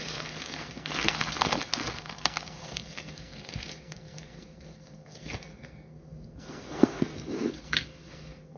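Bubble-wrap packaging crinkling and rustling as a cardboard box is pulled out of it, busiest over the first three seconds. After that, quieter handling of the box with a few light knocks.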